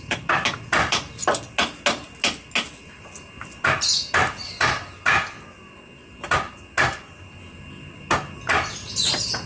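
Plastic bottle of engine oil glugging as it empties into a diesel engine's oil filler: a string of sharp pops, about two a second at first, then slower and further apart.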